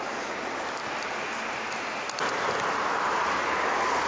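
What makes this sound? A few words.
traffic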